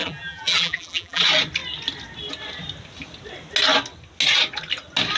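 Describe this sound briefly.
A metal spatula scrapes and clinks against a steel wok while a tomato-sauce stew is stirred. There are six or seven short, sharp strokes.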